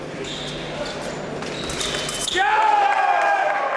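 Épée blades clicking against each other during an exchange, then about two and a half seconds in a loud, long cry that dips in pitch at its start as both fencers are scored a touch.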